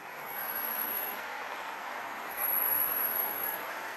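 Street traffic: a passing vehicle's tyre and engine noise swells to a peak and then fades. Two brief thin, high-pitched whines sound above it.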